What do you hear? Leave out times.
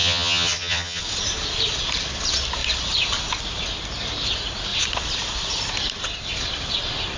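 Outdoor ambience of many small birds chirping, with a steady low rumble and a few sharp clicks.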